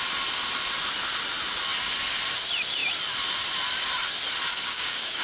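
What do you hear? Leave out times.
Circular saw running as a homemade table saw, ripping strips off a wooden block against the fence.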